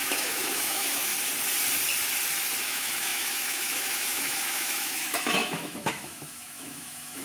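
Hot oil and dark-fried onions in an aluminium pot sizzling and hissing loudly as water is poured in. About five seconds in come a couple of metal clanks as the lid goes on, and the sizzle then dies down.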